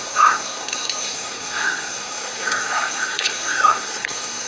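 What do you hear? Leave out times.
Short animal cries, each rising and falling in pitch.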